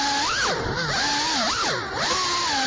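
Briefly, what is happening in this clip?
Brushless motors of a GEPRC Cinelog35 FPV cinewhoop drone whining steadily in flight, the pitch drifting up and down with throttle.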